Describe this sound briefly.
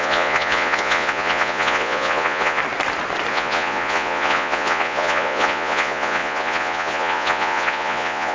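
Concert audience applauding, a dense clatter of many hands clapping with a few voices calling out over it. The applause slowly dies down.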